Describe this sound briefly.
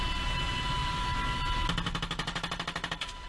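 Military helicopter in flight, its turbines giving a steady whine over the rotor noise, heard inside the cockpit. Repeated machine-gun bursts cut in.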